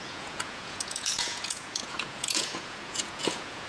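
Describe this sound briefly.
Chopping.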